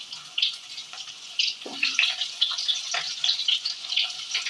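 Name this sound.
frying onion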